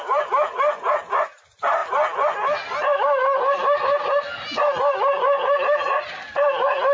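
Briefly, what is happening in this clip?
A pack of dogs barking and yelping frantically and without pause, many short high yaps overlapping one another.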